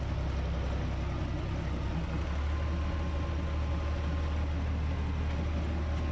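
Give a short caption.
UTB Universal 445 DT tractor's four-cylinder diesel engine running steadily, heard loud from the driver's seat while the tractor works a rotary tiller through garden soil.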